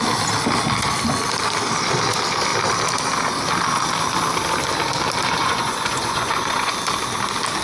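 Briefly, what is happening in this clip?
Toy fire engine driving inside a loop of flexible linked plastic track, its small motor running while the track segments click and clatter steadily as the loop rolls round it like a caterpillar tread.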